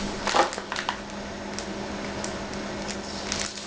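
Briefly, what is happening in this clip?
Plastic wrap crinkling and crackling, with irregular knocks, as a rack of ribs is handled and cut into pieces on a counter. A steady low hum runs underneath.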